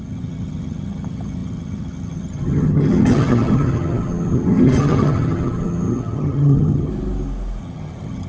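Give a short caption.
Tuned Honda Civic FK2 Type R's turbocharged 2.0-litre four-cylinder idling steadily.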